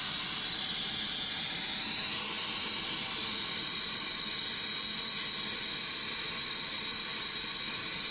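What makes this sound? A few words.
brazing torch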